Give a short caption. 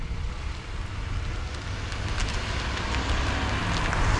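A BMW 320i (F30) sedan driving past.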